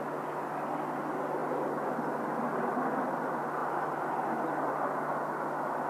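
Steam locomotive and its train running at speed in the distance, heard as a steady rushing rumble without distinct chuffs, growing a little louder in the middle.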